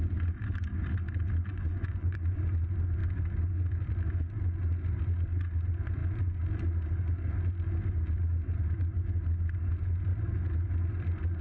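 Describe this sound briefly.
Steady, loud rumble of a road bicycle rolling on asphalt: tyre and road vibration carried up the seat post into a GoPro Hero 2 mounted there, mixed with wind rush on the camera.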